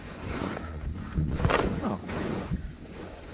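Wind buffeting the body-mounted camera's microphone during a ski descent, a steady low rumble, with the hiss of skis running through fresh snow.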